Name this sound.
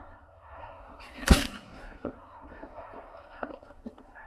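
shotgun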